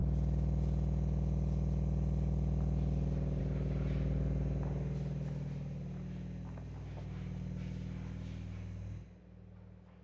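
Subwoofer in a thin fiberboard box playing a 20 Hz test tone from a tone generator at high power: a steady deep drone with a buzz of overtones over it. It eases off after the middle and drops sharply near the end.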